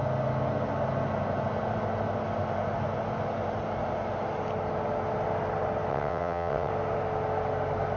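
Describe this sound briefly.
A Liebherr LTM 1100-5.2 mobile crane's engine runs steadily while it hoists a tower-crane jib section.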